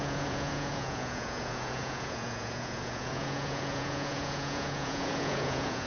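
Durafly Tundra RC plane's electric motor and propeller running at high throttle, heard close up from the airframe: a loud high whine over heavy rushing wind and prop-wash noise. The whine wavers in pitch and rises a little about three seconds in.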